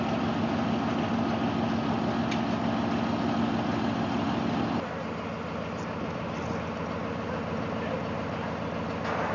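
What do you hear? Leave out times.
Northwest 80D crawler crane's engine idling steadily, an even low drone.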